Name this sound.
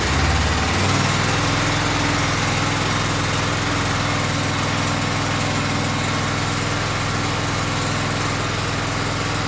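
tractor engine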